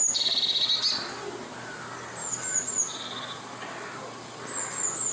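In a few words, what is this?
songbird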